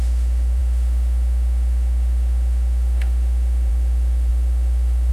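Steady low electrical mains hum under quiet room tone, with one faint short sound about three seconds in.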